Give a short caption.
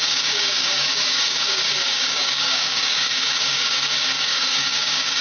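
Steady hiss of steam escaping from low down at the front of a stationary SECR H-class 0-4-4T steam tank locomotive.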